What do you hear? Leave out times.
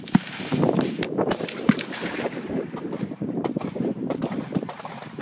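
Gunfire at a busy outdoor shooting range: many shots from several guns at uneven intervals and loudness, overlapping, each trailing off in echo.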